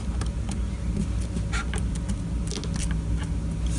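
A few faint clicks and scratches of a precision screwdriver turning tiny screws out of an opened iPhone 6s.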